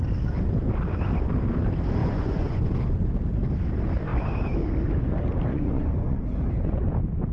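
Wind buffeting a paraglider pilot's action-camera microphone in flight: a loud, steady rush of airflow, cutting out for an instant near the end.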